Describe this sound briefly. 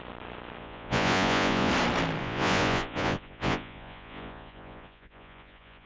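Onboard audio from an FPV model airplane carried over its video link: the propeller motor drones under heavy steady hiss.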